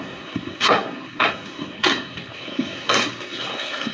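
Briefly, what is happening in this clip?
A steel spoon clinks and scrapes against an aluminium pressure cooker as thick kootu is stirred, with several sharp knocks.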